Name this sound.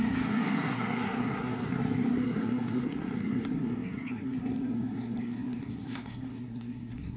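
motor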